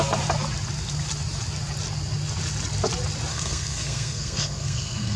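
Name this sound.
animal call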